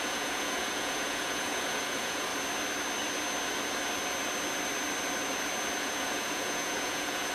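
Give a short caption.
Electric nail drill (micromotor handpiece with a cone-shaped burr) running steadily with a high whine as it grinds down a thickened, fungus-infected toenail.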